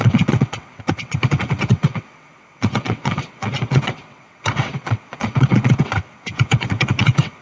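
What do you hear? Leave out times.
Computer keyboard typing: short runs of quick keystrokes broken by brief pauses.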